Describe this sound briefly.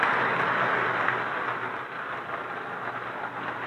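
1936 Marx 0-4-0 tin plate toy train running on three-rail O gauge track.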